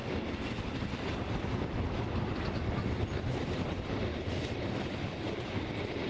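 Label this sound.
freight train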